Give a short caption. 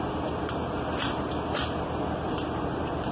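A fire crackling faintly.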